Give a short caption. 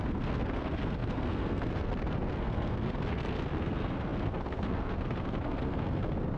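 Steady rush of wind buffeting the microphone on a motorcycle riding at road speed, with the bike's running noise underneath.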